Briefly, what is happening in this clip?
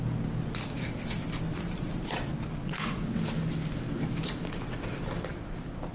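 Playing cards being handled and laid on a table: a string of light card snaps and taps.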